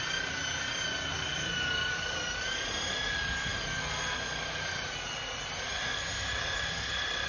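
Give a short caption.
Electric rotary car polisher buffing rubbing compound into car paint: a low rumble.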